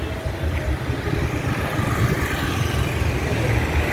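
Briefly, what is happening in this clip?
Road traffic.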